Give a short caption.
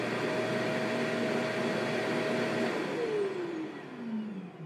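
ECOVACS DEEBOT T30 OMNI docking station auto-emptying the robot's dustbin.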